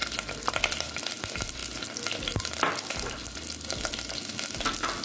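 Chopped shallots sizzling in hot coconut oil in a clay pot, a steady hiss with a dense crackle of small pops.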